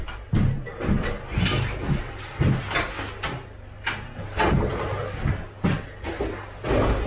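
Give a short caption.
Footsteps on a wooden floor and a string of short knocks and clatters as clothes are handled.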